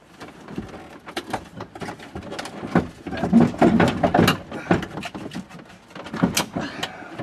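Plastic dashboard of a 2005 Dodge Ram 3500 creaking, cracking and knocking in irregular clicks as it is pulled and jostled, still caught and not coming free.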